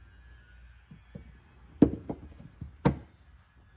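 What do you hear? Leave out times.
Scattered small clicks and taps of hand tools, a micro flathead screwdriver and pliers, working plastic push rivets out of a car's wheel-arch molding. A handful of louder, sharper clicks stand out among them.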